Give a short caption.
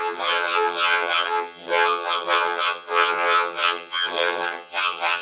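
Two dogs barking and yelping almost without pause as they wrestle, with a few short breaks.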